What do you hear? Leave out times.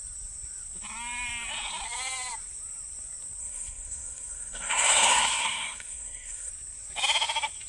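Young hair sheep (lambs) in a small flock bleating: about six separate calls at uneven gaps.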